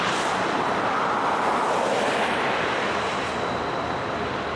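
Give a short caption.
Canadian National freight train running by.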